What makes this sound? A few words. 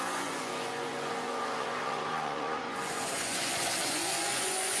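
car engine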